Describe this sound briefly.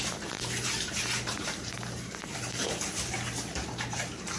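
Dogs whining while waiting for a food treat.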